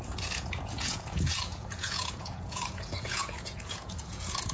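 Corgi biting and crunching a raw carrot, a string of crisp cracks every few tenths of a second, with one dull thump about one and a half seconds in.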